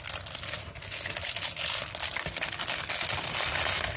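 Thin clear plastic packaging bag crinkling as it is handled, a run of irregular crackles.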